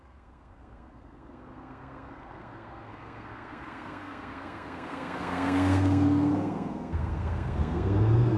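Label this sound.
car engine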